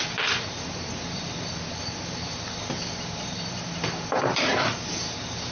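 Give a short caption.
Small metal parts and hand tools handled on a workbench.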